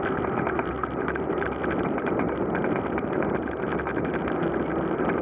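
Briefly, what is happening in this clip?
Steady rushing of wind and road noise picked up by a camera riding on a road bicycle in motion.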